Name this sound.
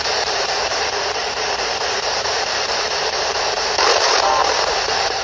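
spirit box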